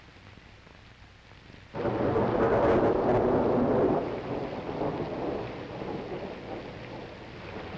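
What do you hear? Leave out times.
Steady rain hiss.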